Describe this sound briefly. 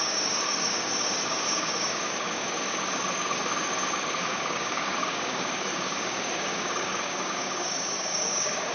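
Steady outdoor noise: a constant high-pitched hiss over an even rushing background, with no distinct events.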